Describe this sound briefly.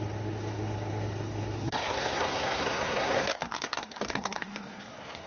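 A car tyre rolling over plastic toys and crushing them, with two runs of sharp plastic cracking and snapping.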